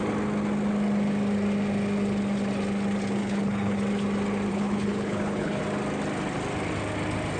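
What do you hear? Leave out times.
Terra Vac Colt paddock vacuum's 13 hp petrol engine running steadily, with the rush of air through the suction hose as it picks up straw and muck.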